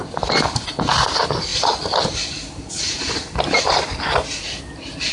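Handling noise: scattered sharp clicks and rustles as a small plastic tube of grease is picked up off a tabletop among screwdrivers, with a sleeve brushing close to the microphone.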